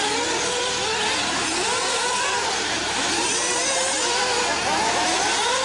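Several 1/8-scale nitro off-road buggies' small two-stroke glow engines racing together. Each engine revs up and drops back over and over, and their rising and falling whines overlap.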